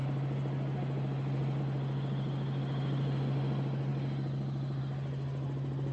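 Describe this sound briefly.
Light helicopter in cruise flight heard from inside the cabin: a loud, steady drone of engine and rotors with a deep hum.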